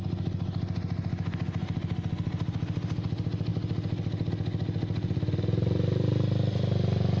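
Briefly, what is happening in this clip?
Yamaha R15 V3's single-cylinder engine breathing through an aftermarket knock-off M4 slip-on muffler, idling on the stand.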